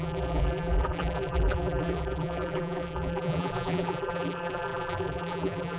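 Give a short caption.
Radio-controlled speedboat running fast over choppy water.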